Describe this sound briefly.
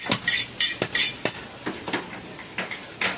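Butcher's cleaver chopping mutton on a round wooden log chopping block.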